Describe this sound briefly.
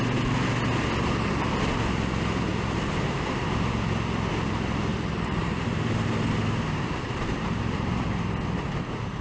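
2017 Triumph Bobber's parallel-twin engine running through its stock exhaust under way, with wind rush, heard from the rider's helmet.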